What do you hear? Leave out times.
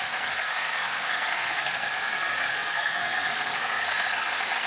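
CAT DX57 electric jigsaw sawing through a wooden board.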